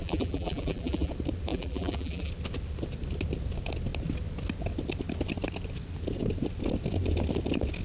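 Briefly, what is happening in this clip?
A hand chisel paring the tenon off the base of a pin oak bowl: an irregular run of crackling scrapes and sharp clicks as wood chips break away.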